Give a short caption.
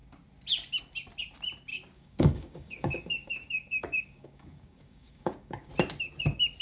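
A duckling peeping.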